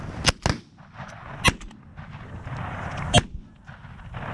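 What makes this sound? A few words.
geese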